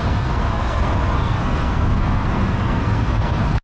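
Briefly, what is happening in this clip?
Steady rumble of outdoor road traffic.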